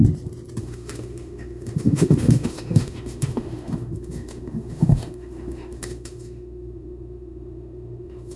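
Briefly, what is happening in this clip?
Two small dogs play-fighting: scuffling and short bursts of dog vocalising, with claws clicking on the hard floor.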